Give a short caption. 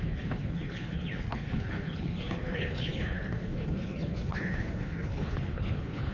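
Many birds chirping and calling, with crows cawing among them, over a steady low rumble.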